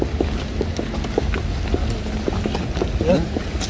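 Footsteps of a group of people walking on pavement, many short irregular steps, with faint voices of the group.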